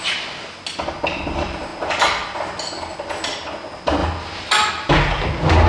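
Scattered sharp clicks and light metallic clinks, some briefly ringing, as a BMX bike is handled and a door latch is worked. About four and a half seconds in, the door opens and a low rumble comes in.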